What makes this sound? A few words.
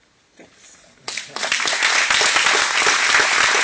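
audience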